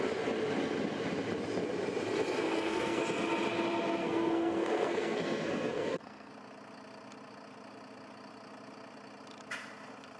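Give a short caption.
NS double-deck electric train passing close at speed.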